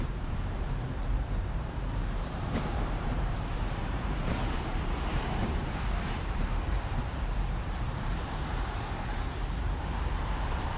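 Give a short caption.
Steady rush of wind on the microphone and wet-road noise from a bicycle ridden in the rain.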